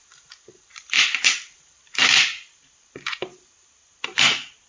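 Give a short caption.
Sharp metallic clicks and knocks as a padlock is handled and taken apart on a wooden desk.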